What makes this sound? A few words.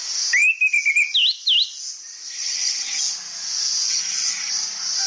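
thrush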